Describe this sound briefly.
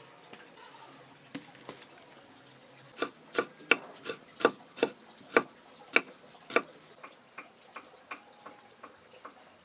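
Kitchen knife chopping shallots and garlic on a wooden cutting board, in sharp knocks.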